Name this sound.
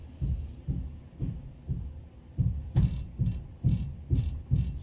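thuds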